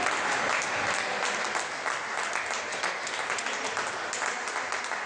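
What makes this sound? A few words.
applause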